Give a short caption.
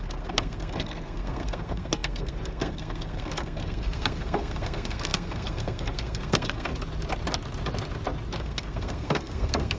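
Hail and heavy rain drumming on a car's roof, hood and windshield from inside the cabin: a dense, continuous patter of sharp ticks over a low steady rumble.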